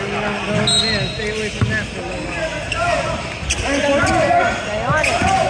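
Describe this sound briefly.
Basketball being dribbled on a hardwood gym floor, with sneakers squeaking as players run and cut, and indistinct voices calling out in a large echoing gym.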